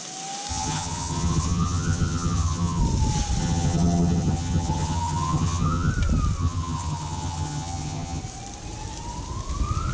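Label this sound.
siren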